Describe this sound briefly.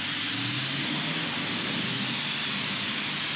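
High-pressure rinse spray from a self-serve car wash wand hitting a pickup's body panels.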